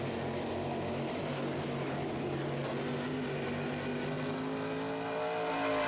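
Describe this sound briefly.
Crate late model dirt race car's V8 engine running hard on a lap.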